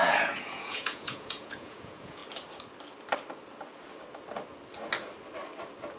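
A short breathy hiss from a person at the start, then a scattering of small sharp clicks and taps.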